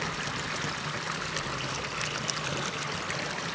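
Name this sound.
stream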